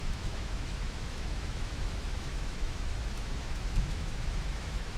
Melle, Bakumerst. Germany - Thunderstorm, Rain and Birds
Recorded with Zoom H6 earworm 3 microphone and dummyhead, use headphones
15 June 2017, 18:00